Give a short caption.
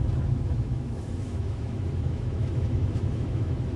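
A car's engine and road noise heard from inside the cabin while driving slowly: a steady low rumble, with a few sharp clicks and knocks along the way.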